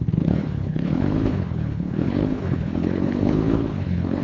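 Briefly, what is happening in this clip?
Yamaha Cygnus X 125 scooter's single-cylinder four-stroke engine idling through its exhaust.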